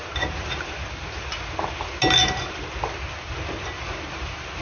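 Chopsticks and ceramic rice bowls clinking while eating: a few light taps and one louder, ringing clink a little past two seconds in.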